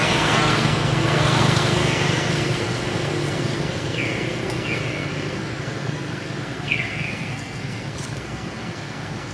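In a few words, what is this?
road traffic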